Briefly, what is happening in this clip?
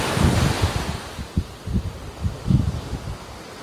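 Ocean surf washing on the beach with wind gusting on the microphone.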